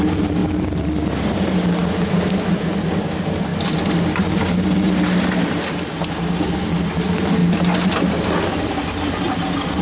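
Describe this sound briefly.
Off-road vehicle's engine running at low revs under load while rock crawling, heard from inside the cab; the note swells and eases several times as it works over the rocks, with a few sharp knocks.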